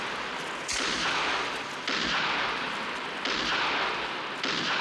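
Submachine-gun fire in four bursts, a little over a second apart, each starting suddenly and fading away over about a second.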